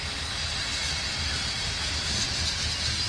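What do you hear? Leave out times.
Freight train of covered hopper cars rolling past.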